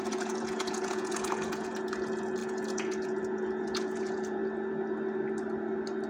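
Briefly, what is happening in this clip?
Boiled masoor dal poured from a steel pot into a pan of hot masala.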